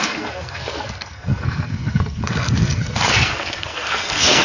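Shallow water splashing and sloshing as hands and wading legs churn it around bamboo fish traps, with louder splashes from about two and a half seconds in.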